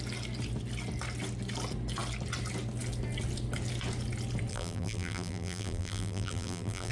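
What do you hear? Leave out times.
A plastic spoon stirring tuna salad in a stainless steel bowl: wet squishing with irregular small clicks of the spoon against the bowl, over a steady low hum.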